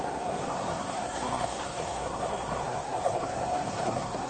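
Steady buzzing hum over hiss from a cheap wireless spy camera's radio link: transmission static, annoying but normal for such a camera.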